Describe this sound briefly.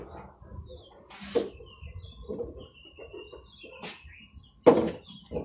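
Hollow plastic hydroponic grow channels knocking and clattering as they are handled and set down on an aluminium stand: a string of sharp knocks.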